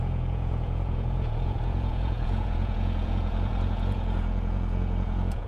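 Suzuki Bandit motorcycle's inline-four engine running at steady revs, heard from the rider's position. The sound cuts off sharply near the end.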